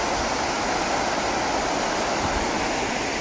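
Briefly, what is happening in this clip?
Water rushing steadily over a weir.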